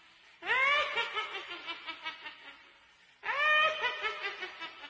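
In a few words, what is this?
laughter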